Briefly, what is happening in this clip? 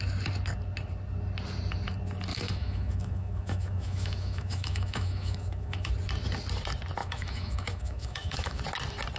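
Screwdriver working a worm-drive hose clamp on a motorcycle engine.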